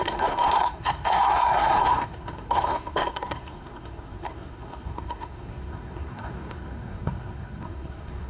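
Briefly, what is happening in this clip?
Comandante C40 hand coffee grinder grinding two coffee beans: a couple of sharp clicks.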